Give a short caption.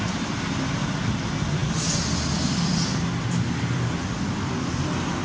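Street traffic in stop-and-go: a truck or bus engine runs steadily under the traffic noise.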